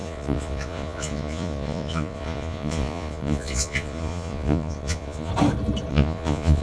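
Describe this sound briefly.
Water dripping and splashing in a saltwater aquarium's filter area, with scattered irregular drips over a steady pump hum.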